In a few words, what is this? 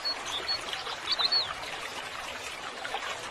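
stream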